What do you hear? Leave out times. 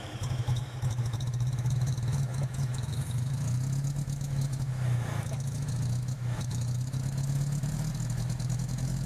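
John Deere 820 tractor's four-cylinder gasoline pony starting motor running, freshly set in time after a distributor rebuild.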